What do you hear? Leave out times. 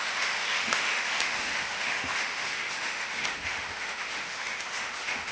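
Audience applauding: many hands clapping in a dense patter that slowly dies down.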